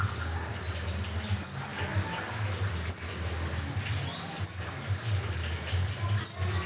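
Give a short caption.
Caged yellow-breasted white-eye (pleci dada kuning) calling persistently.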